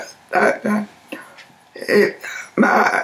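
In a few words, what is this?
voice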